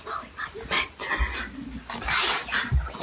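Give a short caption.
Soft whispering close to the microphone.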